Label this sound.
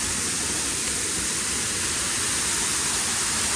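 rushing water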